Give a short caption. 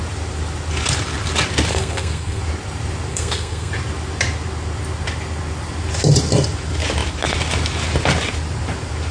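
Cassava crackers deep-frying in hot oil in a wok, the oil bubbling and sizzling steadily. A few sharp knocks and scrapes of a metal spider strainer and utensil against the wok.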